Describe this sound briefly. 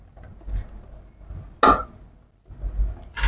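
Small handling noises of a wire being pushed into a consumer unit's neutral bar terminal.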